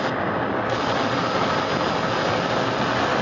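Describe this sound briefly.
Helicopter in flight heard from inside the cabin.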